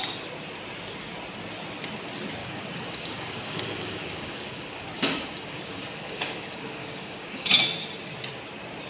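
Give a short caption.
Small metal spoon and cup clinking against each other and against brass puja vessels.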